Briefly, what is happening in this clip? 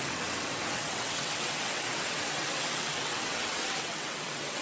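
An engine running steadily under a loud, even hiss.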